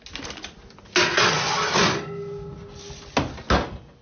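A metal baking tray clattering as it is put into the oven, ringing briefly after the knocks, then two sharp knocks near the end.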